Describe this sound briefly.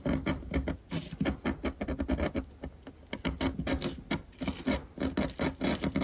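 Hobby knife blade scratching and digging into hardened hydrocal plaster, a run of short, irregular scrapes as a crack is carved into the surface.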